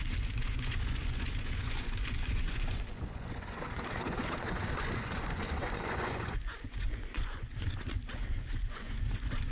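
Mountain bike rolling downhill over a rough trail, heard from a camera on the bike: a steady low wind rumble on the microphone with tyre and rattle noise. From about two-thirds in, separate sharp knocks as the bike goes over stones.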